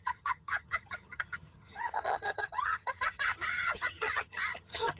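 A young boy laughing hysterically: a rapid run of short, cackling bursts, then from about two seconds in, longer high squealing laughs that slide up and down in pitch.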